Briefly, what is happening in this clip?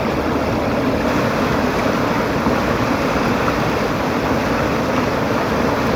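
Fast, shallow creek rushing and splashing over rocks and boulders in a steady, unbroken rush of water.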